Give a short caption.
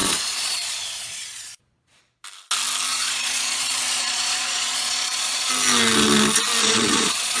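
Proxxon mini angle grinder spinning a 50 mm eight-tooth mini chainsaw carving disc, cutting into a wooden block; the motor's whine drops in pitch each time the teeth bite.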